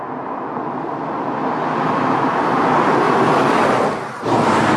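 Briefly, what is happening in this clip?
SEAT Leon ST estate car driving past.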